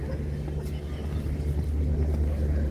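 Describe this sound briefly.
Indistinct voices of passersby.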